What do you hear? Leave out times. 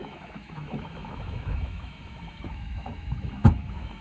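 Onboard sound of a fishing boat at sea: a steady hum and low rumble, with a few sharp knocks against the boat.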